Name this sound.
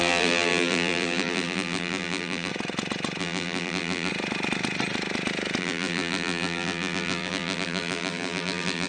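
chainsaw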